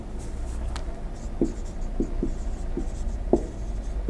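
Marker pen writing on a whiteboard: short, faint squeaks and scratches at irregular intervals as letters are formed, over a steady low hum.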